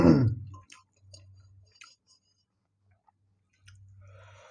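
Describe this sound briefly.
Close-miked chewing of a mouthful of rice and fried food, with a run of sharp crunches.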